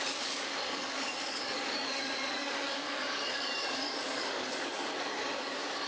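CN double-stack intermodal freight train's container well cars rolling past at speed: a steady rush of steel wheels on rail with faint high squealing from the wheels.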